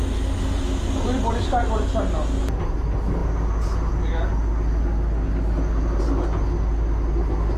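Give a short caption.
Steady, loud low rumble of a running electric train, heard inside its toilet cubicle.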